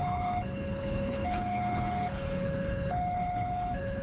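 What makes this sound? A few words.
level crossing alarm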